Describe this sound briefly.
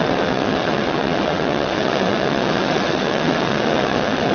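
Ocean surf washing steadily, swelling and easing slowly.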